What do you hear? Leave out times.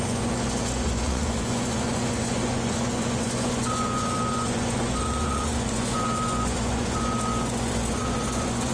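Stick (shielded metal arc) welding on a large steel pipeline joint: a steady crackling hiss of the arc over the steady drone of a running engine.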